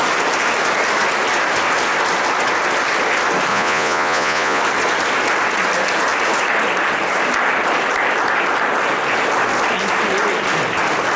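Audience applauding: dense, steady clapping that starts all at once and eases slightly near the end.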